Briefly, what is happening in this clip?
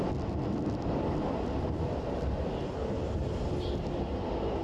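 Keisei 3700 series electric train running through a subway tunnel, heard from inside the car: a loud, steady rumble of wheels and tunnel noise.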